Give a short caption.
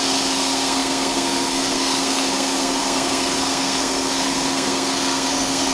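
Sandblasting cabinet in use: a steady hiss of compressed air and abrasive from the blast nozzle onto a rusty steel G-clamp screw, over a steady machine hum.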